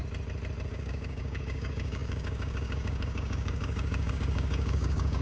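Harley-Davidson touring motorcycle's V-twin engine idling steadily through its twin exhaust, getting a little louder toward the end.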